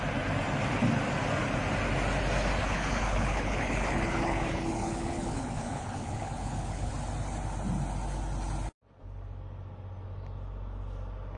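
Semi truck pulling an empty multi-axle lowboy trailer driving past at close range: diesel engine running and tyres rolling, loud and steady. About eight and a half seconds in, the sound cuts off abruptly to much quieter road ambience with a faint distant engine hum.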